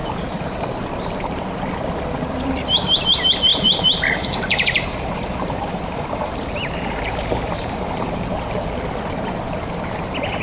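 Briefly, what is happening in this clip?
River water flowing steadily, with a songbird singing three short phrases of quick repeated high notes.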